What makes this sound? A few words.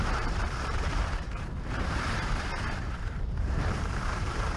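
skis on snow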